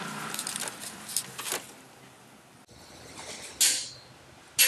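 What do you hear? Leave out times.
Socket wrench working on a car's oil filter housing cap and oil pan drain plug: scattered metal clicks and clunks.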